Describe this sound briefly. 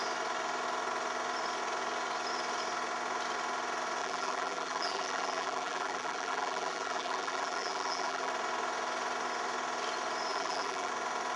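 Cine film projector running: a steady mechanical whirr whose pitch and level hold constant throughout.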